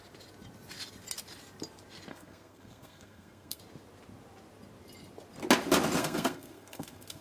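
Someone handling the makeshift rig on the car bonnet: scattered small clicks and knocks, then a louder rattling clatter lasting under a second about five and a half seconds in.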